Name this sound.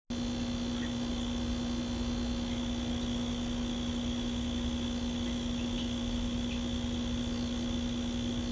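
hum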